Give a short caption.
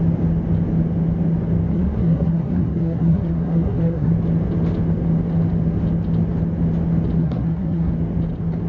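Airbus A340-300's CFM56 jet engines running at taxi power, heard inside the cabin as a steady rumble with a strong low hum.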